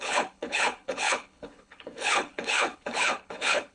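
Small hand file scraping back and forth across a small homemade metal engine valve, eight even strokes at about two a second with a short pause about one and a half seconds in. It is the hand-finishing stage, shaping the valve after it has been sawn off the lathe-turned stock.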